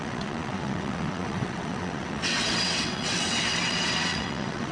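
Railroad passenger coach's steel wheel flanges squealing against the rails on curved track: two high, screechy squeals about two and a half seconds in, together lasting about two seconds. A low, steady diesel locomotive hum runs underneath.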